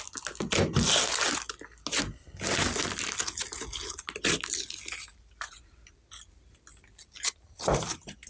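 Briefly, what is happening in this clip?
Glossy slime mixed with clay being squeezed, stretched and folded by hand, giving sticky crackling squelches in irregular bursts after a quiet start.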